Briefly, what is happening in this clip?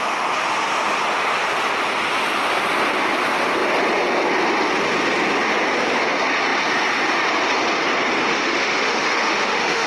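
Jet airliner (Boeing 737) rolling out on the runway just after touchdown.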